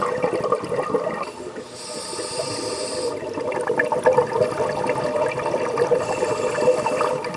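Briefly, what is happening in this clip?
Underwater recording of a diver breathing through an air-hose regulator.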